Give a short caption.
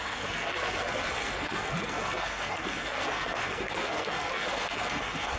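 Lagoon water lapping and splashing.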